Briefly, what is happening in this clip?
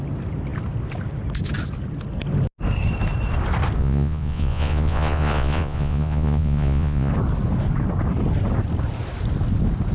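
Wind buffeting a GoPro microphone on a sailing kayak.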